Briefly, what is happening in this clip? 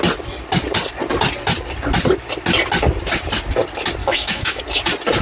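A child beatboxing.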